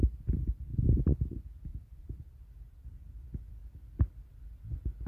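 Approaching WAG-7 electric locomotive hauling a goods train, heard as a low, uneven rumble with irregular thumps. A faint steady whine comes in about four and a half seconds in.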